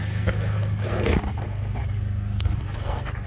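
A steady low mechanical hum, with a few faint knocks and clicks over it.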